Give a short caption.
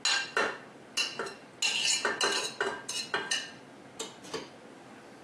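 A metal utensil clinking and scraping against a china plate and a stainless steel mixing bowl as butter is scraped off the plate into the bowl: a run of sharp clinks and short scrapes.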